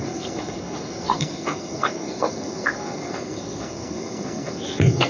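Football being kicked on an outdoor pitch: a few light knocks, then a hard thump about five seconds in, the loudest sound, followed by smaller knocks. Crickets chirp steadily in the background.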